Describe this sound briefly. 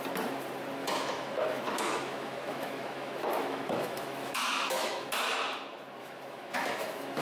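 Irregular clicks, knocks and scrapes of a flathead screwdriver prying at a hood gas strut's end fittings and retaining clip, with the strut clacking against its mount as it is worked loose.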